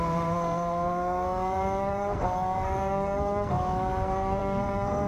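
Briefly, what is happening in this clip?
Onboard sound of a small racing engine accelerating hard through the gears.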